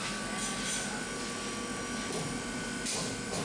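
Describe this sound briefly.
Scattered metal clicks and knocks as the stirring paddle is fitted onto the drive shaft of a GETRA CMS 80 SL tilting cooking mixer, over a steady machine hum.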